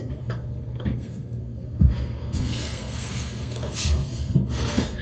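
Soft rustling and a few light knocks from movement close to the microphone, over a low steady hum.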